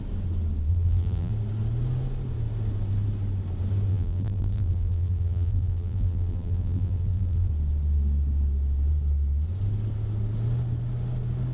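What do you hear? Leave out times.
Kaiser Jeep M715's original Tornado 230 overhead-cam straight-six running as the truck drives a tight wooded trail, heard from the cab.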